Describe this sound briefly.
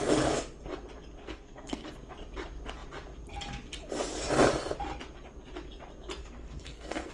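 Cold radish water-kimchi noodles and broth slurped in about five short, noisy bursts.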